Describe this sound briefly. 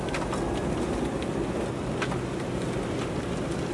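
An SUV driving on a paved road.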